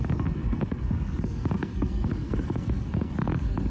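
Fireworks going off in quick succession: a dense run of bangs and crackles, several a second, over a steady low rumble.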